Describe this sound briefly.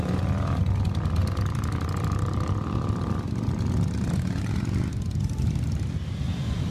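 A procession of cruiser motorcycles riding past one after another: a continuous deep engine rumble, with each bike's engine note swelling and sweeping in pitch as it revs and passes close by.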